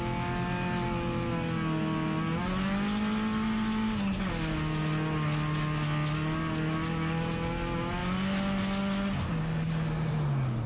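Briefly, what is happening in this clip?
Folk-race car's engine heard from inside the cabin under hard racing load, its pitch repeatedly climbing and dropping with gear changes and throttle lifts.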